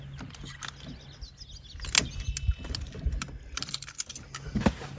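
Scattered clicks and metallic clinks of pliers and a fishing lure's hooks as the hook is worked free of a pike's mouth. The sharpest click comes about two seconds in, and a quick run of clicks follows near the end.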